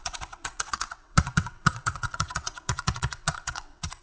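Typewriter keys clacking in a quick, irregular run of strikes, with a few louder strikes among them.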